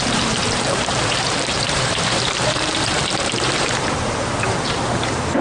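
Food frying in a vat of hot oil: a dense, fine crackling sizzle that thins out about two-thirds of the way through. A brief dull thud near the end.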